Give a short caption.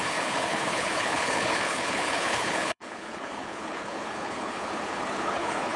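Fire engine's diesel engine idling with a steady drone.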